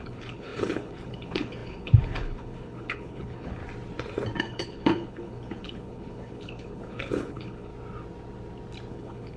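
Eating at a table: chewing, and chopsticks clicking against ceramic bowls in scattered short taps, with one dull thump about two seconds in.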